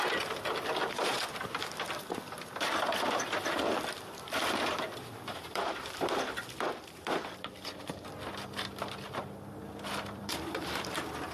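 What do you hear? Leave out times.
Stones knocking and clinking against each other and against hard slabs as they are handled, with rustling between.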